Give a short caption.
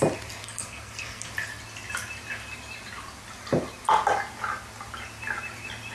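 Water trickling faintly from a plastic filter pitcher into a glass measuring cup, with a few light knocks of the pitcher and cup.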